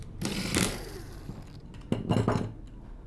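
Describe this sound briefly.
Cordless drill running in several short bursts as it drills and taps threaded holes into an angle grinder's blade guard, with clicks and knocks of the tool and part being handled between runs.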